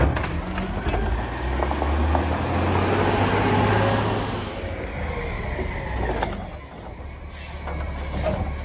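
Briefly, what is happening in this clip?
CNG Mack LR garbage truck with a Heil Curotto-Can arm shaking a cart into its can.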